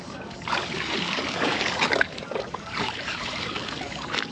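Sea water sloshing and splashing against the side of a boat's hull in uneven surges, with a few short splashes.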